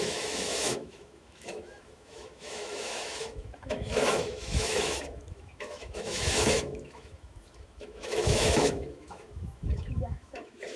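Long-handled brush scrubbing the inside of a metal wheelbarrow, in about six rasping strokes roughly two seconds apart.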